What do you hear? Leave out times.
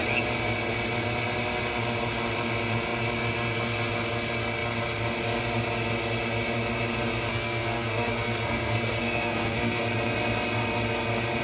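Multirotor drone hovering close by: its motors and propellers give a steady buzzing hum made of many even tones, holding pitch throughout.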